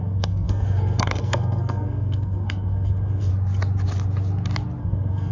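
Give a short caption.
A deck of tarot cards being handled and flipped through by hand: irregular soft slides and light clicks of flexible card stock, over a steady low hum.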